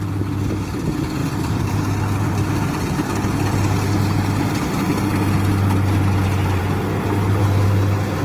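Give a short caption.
Kubota DC60 combine harvester running under load while cutting and threshing rice: a steady engine and machinery drone with a deep hum.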